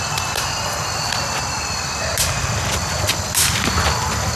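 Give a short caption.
Sharp clicks or snaps, about seven at irregular intervals.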